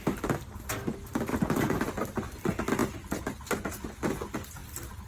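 Irregular patter of raindrops hitting close to the phone's microphone, scattered sharp taps with some handling rustle.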